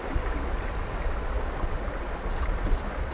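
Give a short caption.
Steady rushing of shallow stream water around the electrofishing poles.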